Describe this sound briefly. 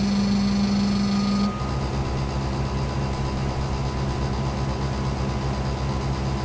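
Shapeoko 3 CNC stepper motors whining steadily as the machine runs its automatic X, Y, Z touch-probe cycle.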